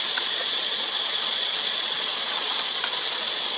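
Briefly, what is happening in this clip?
Steady high-pitched drone of insects in forest ambience.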